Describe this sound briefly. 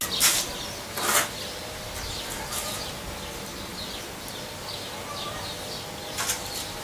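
Domestic hens clucking, with small birds chirping and a few sharp knocks.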